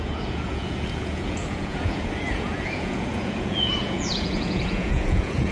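Outdoor ambience: a steady, quiet background hiss with a few faint bird chirps around the middle and a higher, quick bird call about three and a half seconds in. A few low bumps come near the end.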